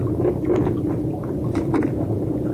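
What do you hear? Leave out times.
Small outrigger boat's engine running steadily as a low hum.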